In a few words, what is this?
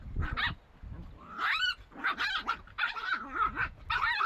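puppy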